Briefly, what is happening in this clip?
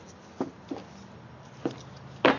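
Handling noise as a new split sway bar bushing is worked onto a truck's front sway bar on a workbench: a string of sharp clicks and knocks.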